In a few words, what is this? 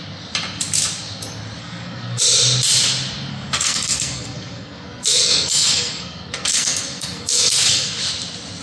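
torque wrench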